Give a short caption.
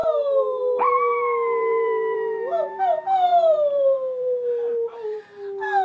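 Pomeranian howling in long notes that start high and slide down, starting over several times, with a man howling along on a steadier lower note.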